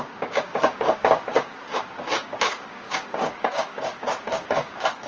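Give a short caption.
Two-handled fleshing knife scraped down a beaver pelt on a fleshing board with the back of the blade, in quick repeated strokes that strip flesh and fat from the hide.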